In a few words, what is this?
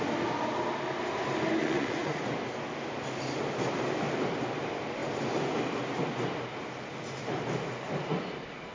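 electric train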